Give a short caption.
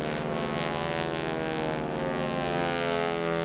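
Several North American T-6 Texan (Harvard) trainers flying in formation, their Pratt & Whitney R-1340 radial engines droning together. Several engine tones slide up and down and cross one another as the aircraft manoeuvre past.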